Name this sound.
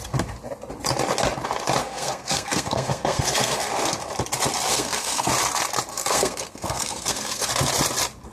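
plastic bag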